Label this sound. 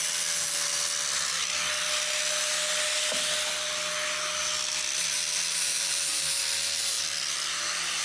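angle grinder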